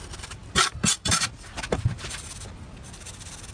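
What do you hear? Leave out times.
Chinese cleaver cutting into a watermelon radish: repeated crisp strokes.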